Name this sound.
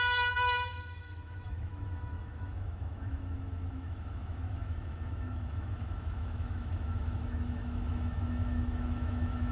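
freight train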